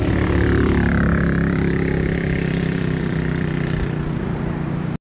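Quad bike (ATV) engine running as it drives across the sand, its pitch dipping and rising about a second in and the engine sound fading after about four seconds, over a steady wash of surf and wind.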